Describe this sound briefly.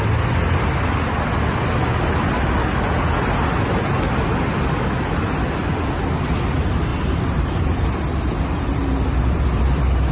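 Steady city street traffic: cars driving past and engines running.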